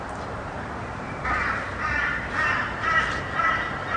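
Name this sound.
crow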